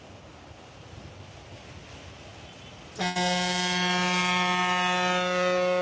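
Vehicle traffic passing at low level, then a vehicle horn sounds about halfway through in one long, steady blast that holds for over three seconds.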